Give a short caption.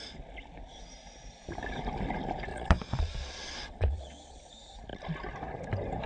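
Water sloshing and gurgling around a diving camera.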